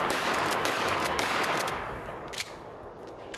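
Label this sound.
shotgun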